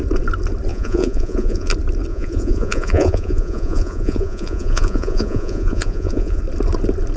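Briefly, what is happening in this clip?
Muffled underwater sound picked up by a snorkeler's camera below the surface: a steady deep rumble and water noise.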